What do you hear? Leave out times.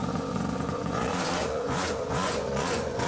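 Small motorbike engine under way on a test ride after an adjustment.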